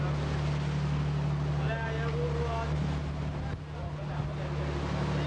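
Boat engine running with a steady low drone, over the wash of wind and water. A voice is heard briefly about one and a half seconds in.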